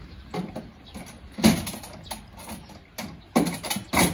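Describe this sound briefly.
Metal clanking and rattling from the fold-down rear ramp of a mobile library van being packed away.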